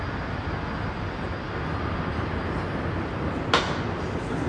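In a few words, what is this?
urban ambience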